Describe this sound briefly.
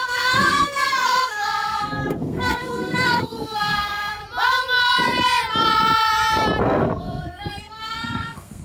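A group of children singing together, unaccompanied, in long held notes.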